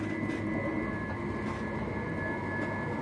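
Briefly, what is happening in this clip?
Moving passenger train heard from inside the carriage.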